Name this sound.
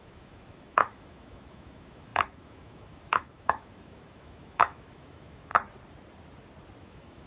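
pop-it toy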